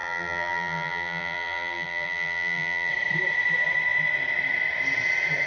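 OO gauge model Class 66 diesel locomotive running past with a train of container wagons. It gives a steady high whine that creeps slightly up in pitch, over a low, uneven pulsing rumble from the running train.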